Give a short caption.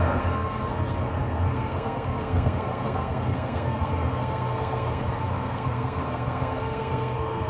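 Tram running along its tracks: a steady low rumble.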